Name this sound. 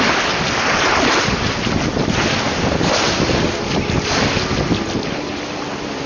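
waves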